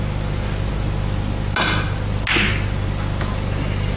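A snooker cue tip strikes the cue ball with a sharp click. About 0.7 seconds later a second, louder click follows as the ball strikes another ball.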